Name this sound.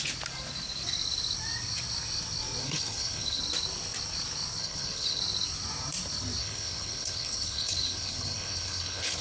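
insects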